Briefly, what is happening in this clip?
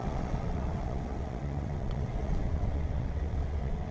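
Car engine running steadily under way, with tyre and wind noise, heard from inside the car.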